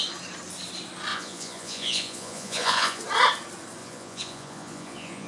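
Parrots squawking, a blue-and-yellow macaw and yellow-crowned amazons: about six short, harsh calls, the loudest two about two and a half seconds in, over a faint steady low hum.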